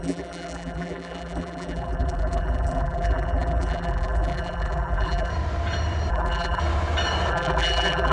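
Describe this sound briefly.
Canadian Pacific EMD SD40 locomotives idling at a standstill with a low steady hum.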